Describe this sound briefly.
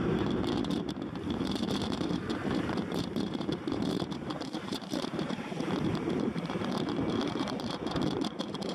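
Wind and road noise on a moving action camera's microphone, swelling and falling unevenly, with frequent small knocks and rattles.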